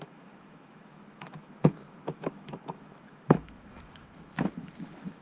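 Light clicks and taps of small plastic and metal model parts and a hand nut driver handled on a tabletop, irregular, with two louder knocks about one and a half and three seconds in, the second as the nut driver is set down on the bench.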